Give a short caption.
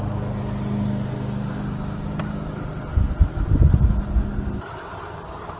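Steady low motor hum with several stacked tones.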